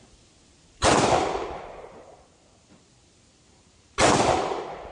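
Two 9mm pistol shots from a CZ P-10 C, about three seconds apart, each followed by a fading echo lasting about a second.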